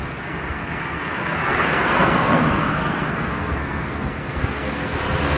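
A road vehicle passing on the asphalt road beside the microphone, its tyre and engine noise swelling to a peak about one and a half seconds in and then fading, with another vehicle approaching near the end.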